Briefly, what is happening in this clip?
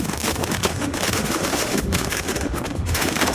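Cab noise of a moving EMD SD24 diesel locomotive: its 16-cylinder 567 engine running steadily under constant clatter and knocks from rough track, with wind buffeting the microphone.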